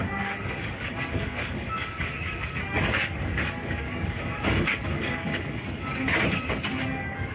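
Cloth brush strips of an automatic car wash slapping and sweeping over the car's windshield and body amid water spray, heard from inside the car. A steady wash of noise with many small knocks, and heavier thumps about three, four and a half, and six seconds in.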